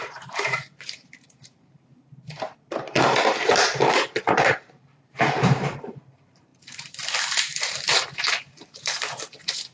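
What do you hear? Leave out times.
Trading card packs and boxes being handled: wrappers torn open and crinkling, with cardboard and cards scraping and tapping in irregular bursts.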